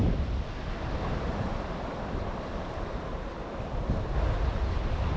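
Rushing river water with wind buffeting the microphone, a steady noise heavy in the bass, getting louder a little past halfway.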